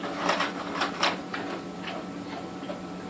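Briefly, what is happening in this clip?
Tissue paper and a small plastic spider shipping vial being handled: short rustles, scrapes and light clicks.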